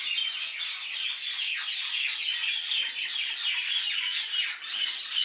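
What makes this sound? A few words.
birds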